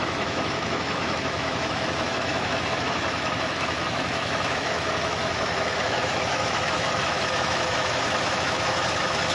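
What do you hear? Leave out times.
The 1984 Ford F-150's carbureted 302 V8 idling steadily in neutral, heard up close under the open hood.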